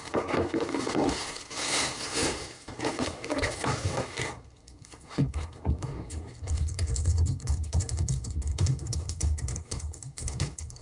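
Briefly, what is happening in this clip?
Packaging crinkling and rustling as a white wrapping sheet is pulled off a Logitech MX Keys Mini.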